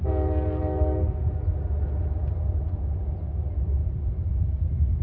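A distant passenger train's horn sounds one chord of several notes for about a second, then fades slowly away as it echoes. A steady low rumble runs underneath.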